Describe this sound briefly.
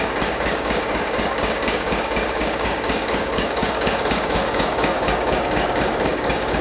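Hanomag R16 tractor's diesel engine running with a steady, rapid knocking beat. The engine has been rebuilt with new pistons, liners and bearings and an overhauled injection pump, and it runs well.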